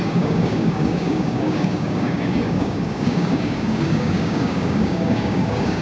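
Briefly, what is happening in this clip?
Electric commuter train at a busy station platform: a steady low rumble, with the bustle of passengers on the platform.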